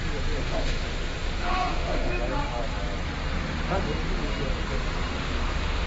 Nanfang-ao, Su'ao Township - Chat
A group of taxi drivers chatting and playing chess, There are close to selling fish sounds, Binaural recordings, Zoom H4n+ Soundman OKM II
Yilan County, Taiwan, 7 November 2013, 11:28